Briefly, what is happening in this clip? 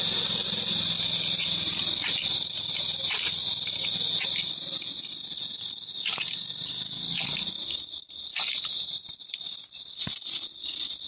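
Ferro rod (flint rod) struck with a metal striker to throw sparks onto paper and dry-leaf tinder. It gives about a dozen short, sharp scrapes at irregular intervals.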